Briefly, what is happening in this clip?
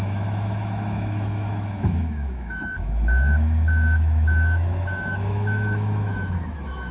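Volvo wheel loader's diesel engine working under load, its revs dropping and climbing back several times as it shuttles back and forth.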